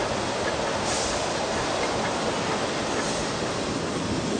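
Queensland Railways A10 class No. 6 steam locomotive running, heard from its footplate: a steady rumble of engine and wheels, with a few short hissing puffs of steam.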